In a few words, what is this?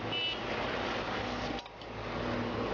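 traffic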